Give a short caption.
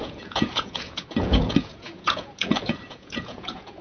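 Close-miked wet eating sounds: open-mouthed chewing and lip-smacking, with fingers squishing curry-soaked rice against a plate, making a rapid irregular run of sticky clicks.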